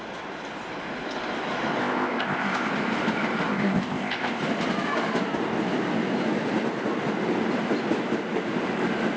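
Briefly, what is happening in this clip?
New York City Subway R160A train arriving and braking to a stop: a rising rumble of wheels on the rails.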